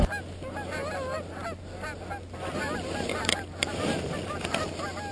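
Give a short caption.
A flock of geese honking, many overlapping calls all through.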